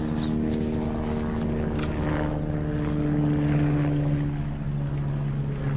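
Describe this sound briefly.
A propeller aircraft flying over.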